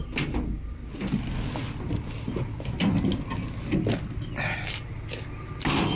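A vehicle engine running low under scattered metal clunks and knocks, with one loud bang about five and a half seconds in.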